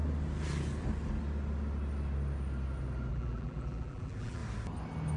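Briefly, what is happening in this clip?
Car engine and road noise heard from inside a moving car.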